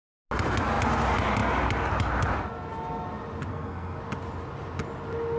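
A wash of distant traffic noise with scattered sharp ticks, loudest for about two seconds after a short silence. It then drops quieter, and a steady humming tone swells in near the end.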